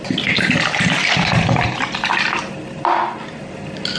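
Liquid poured from a plastic bottle into a plastic measuring cup, glugging for about a second and a half. A single sharp knock follows about three seconds in.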